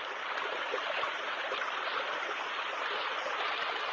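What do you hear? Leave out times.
Flowing river water, a steady rushing of running water.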